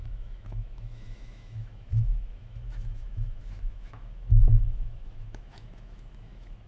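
Hands handling a stack of Upper Deck hockey trading cards: soft rubbing and a few light clicks, with dull low handling thumps, the loudest about four and a half seconds in.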